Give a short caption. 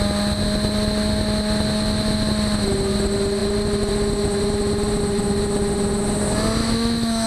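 CNC router spindle running at a steady pitch with a high whine, over the hiss of a cutter milling aluminum plate.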